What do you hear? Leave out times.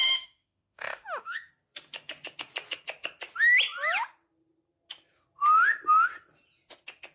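Indian ringneck parakeet whistling and chattering: short rising whistled notes mixed with runs of rapid clicks, coming in bursts with brief pauses between them.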